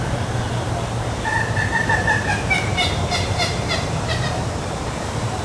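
Large birds calling over a steady outdoor hiss: a run of short honking calls about one and a half seconds in, followed by a quick series of clipped calls that fades out near the end.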